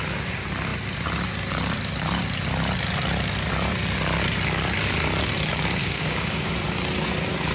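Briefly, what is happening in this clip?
Several riding lawn mower and garden tractor engines running at once, a dense, loud engine drone.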